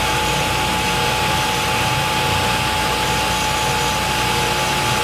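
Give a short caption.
Cutter grinder's wheel running against a turning steel bolt in cylindrical grinding: a steady grinding hiss with a constant high whine.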